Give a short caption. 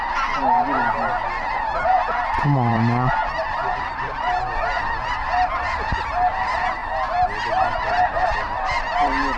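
A huge flock of snow geese calling overhead: a continuous din of many overlapping honks.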